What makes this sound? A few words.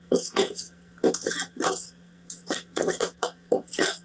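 spoon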